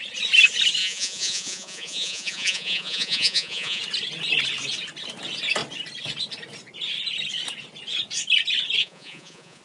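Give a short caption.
A large flock of budgerigars chattering and chirping continuously, with wings fluttering as birds take off and land.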